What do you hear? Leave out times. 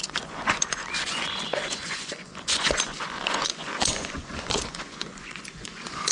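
Irregular crunching and sharp snapping of twigs and woody debris.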